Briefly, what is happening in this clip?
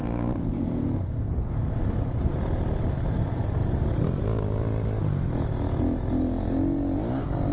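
HJ250 motorcycle engine running under way, its note rising and dropping again and again with throttle and gear changes, over steady wind and road noise.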